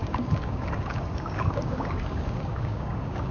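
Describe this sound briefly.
Paddle strokes of a small paddled boat on calm water: the paddle dipping, with scattered small splashes, drips and light knocks over a steady low rumble.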